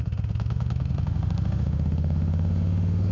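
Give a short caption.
Harley-Davidson Softail's 124 cubic inch S&S Evo V-twin engine running as the bike rides at low city speed.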